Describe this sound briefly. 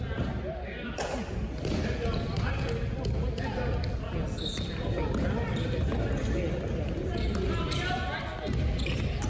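Indoor soccer on a hardwood gym floor: a ball is kicked and thuds off the floor again and again, amid players' and onlookers' voices echoing in the hall.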